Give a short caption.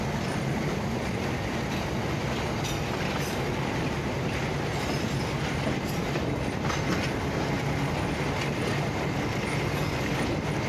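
A passenger train hauled by an Alco RS8 diesel locomotive, heard from aboard: a steady rumble and rattle of the train running on the rails.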